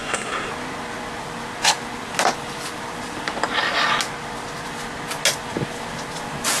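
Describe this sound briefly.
Square steel tubing being handled on a steel plate with magnetic welding squares: scattered light metallic knocks, clicks and brief scrapes.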